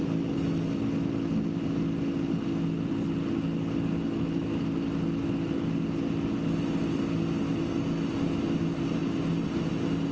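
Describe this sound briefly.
Boeing 767-300's turbofan engines during the climb after takeoff, heard inside the passenger cabin: a steady drone with a few held low tones over an even rushing hiss.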